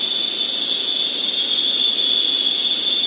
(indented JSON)
{
  "title": "Parque da Cantareira - Núcleo do Engordador - Trilha da Cachoeira - v",
  "date": "2016-12-19 11:56:00",
  "description": "register of activity",
  "latitude": "-23.40",
  "longitude": "-46.59",
  "altitude": "886",
  "timezone": "GMT+1"
}